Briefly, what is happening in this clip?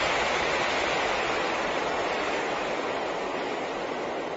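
A steady rushing noise with no tune, fading slowly and evenly toward near silence.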